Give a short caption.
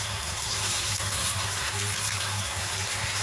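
Battered okra tempura deep-frying in a pan of hot oil.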